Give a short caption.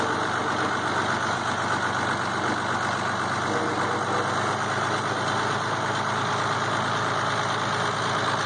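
International Harvester tractor engine running steadily under way, heard from the driver's seat just behind its vertical exhaust stack.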